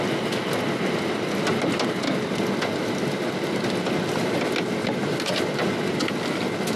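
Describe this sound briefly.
Steady rain falling, with many separate drops tapping sharply close by.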